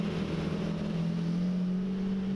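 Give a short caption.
Supercar engines accelerating in a run of short cuts, each rising in pitch as the car pulls away, one of them a Lamborghini Diablo's V12 held in a long steady climb.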